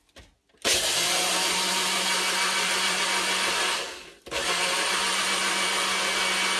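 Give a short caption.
NutriBullet blender blending unhulled hemp seeds with spring water. First come a few clicks and knocks as the blade cap is screwed on and the cup is seated.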